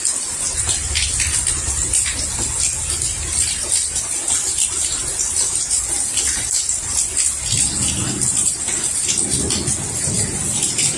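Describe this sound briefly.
Steady rain falling during a thunderstorm.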